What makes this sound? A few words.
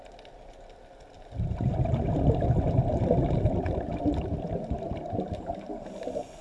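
scuba bubbles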